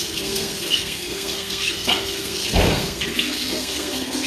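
Chicks peeping now and then in short high chirps over a steady hissing background, with one soft low thump about three seconds in.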